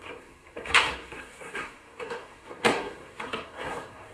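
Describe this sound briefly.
Irregular metallic clicks and knocks from a steel IKEA Helmer drawer being assembled by hand, as a screwdriver pushes in the pins and bends over the tabs that hold the drawer front.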